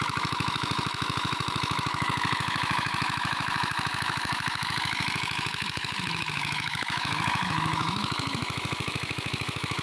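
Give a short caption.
Engine-driven water pump running steadily, with water gushing out of its outlet pipe and splashing onto the river.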